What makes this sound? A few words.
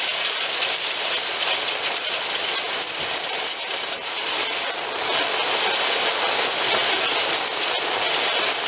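rain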